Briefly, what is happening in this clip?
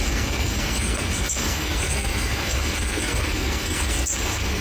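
Steady hiss and low rumble of rain falling.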